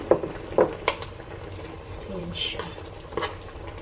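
A few sharp clinks of a metal utensil against a frying pan as a simmering bottle gourd (upo) and sardine stew is seasoned and stirred, over a steady bubbling hiss from the pan.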